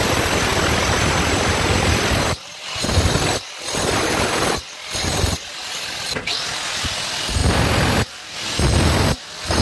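Handheld angle grinder with a blue abrasive disc grinding the cut edge of a black granite countertop's sink opening. It runs steadily, with several brief dips in loudness.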